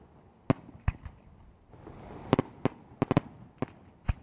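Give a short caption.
Aerial firework shells bursting in quick succession during a professional display.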